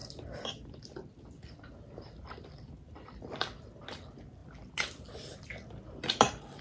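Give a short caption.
Mouth sounds of eating noodles and seafood close to a clip-on microphone.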